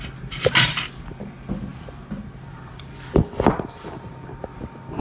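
Things being handled and set down on a hard countertop: a short scrape about a second in, then two quick pairs of sharp knocks.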